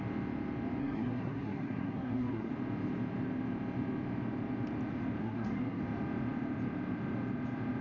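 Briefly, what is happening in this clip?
Steady cabin noise of an Airbus A350-941 climbing after takeoff, its Rolls-Royce Trent XWB-84 engines at climb power, heard from inside the cabin. A continuous rush of airflow and engine noise with several steady tones held over it.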